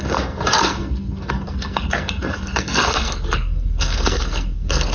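A small cardboard box being handled and opened: irregular light rustling and small clicks and taps of card packaging.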